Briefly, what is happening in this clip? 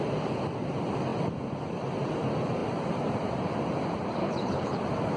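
Kaveri river in flood, fast muddy water rushing steadily past.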